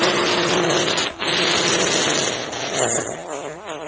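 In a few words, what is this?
fart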